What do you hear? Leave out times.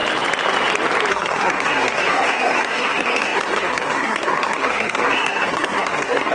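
Concert audience applauding and cheering steadily, dense clapping with voices calling out above it.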